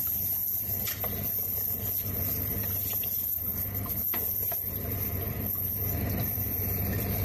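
Small engine running steadily at idle, a low even hum, with a few faint clicks as the net is handled.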